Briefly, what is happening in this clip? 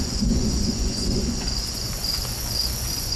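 Crickets chirping in a steady, rapid pulsing trill.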